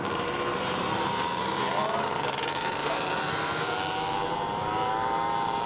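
Several youth speedway motorcycles racing together, their engines at high revs, the pitches of the different bikes overlapping and rising and falling as they throttle and pass.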